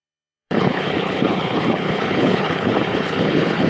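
Dead silence, then about a second in a sudden cut to steady outdoor noise, with wind blowing on the microphone.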